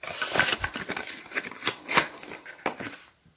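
Hands handling cosmetics packaging: a run of light rustles and clicks as a cardboard box and a plastic tube are put down on the table, stopping about three seconds in.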